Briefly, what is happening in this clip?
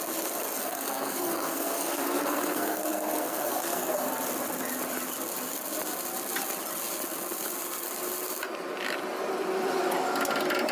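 Stick-welding arc crackle and hiss over a wavering machine whine.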